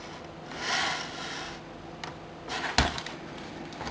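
Handling noise of a black plastic project box packed with wiring being held and turned over in the hands: a soft rustle about a second in and a sharp plastic click about three seconds in.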